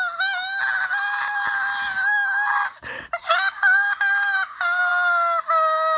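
A person's high-pitched screeching voice, held in long, nearly level notes with short breaks, one about two and a half seconds in.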